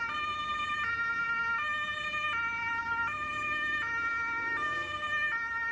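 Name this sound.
siren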